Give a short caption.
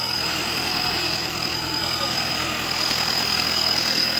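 Modified New Holland 5630 tractor's four-cylinder diesel engine idling steadily, with a constant high-pitched whine over it.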